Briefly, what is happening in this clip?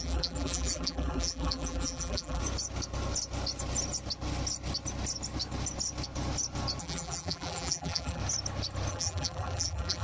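A New Holland tractor's diesel engine runs steadily, driving a belt-driven water pump through its PTO shaft, with a rapid, continuous ticking clatter from the pump drive.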